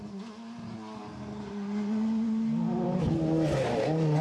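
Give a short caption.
Rally cars at speed on a special stage, one after another: engines revving high and dropping away through gear shifts and braking for corners.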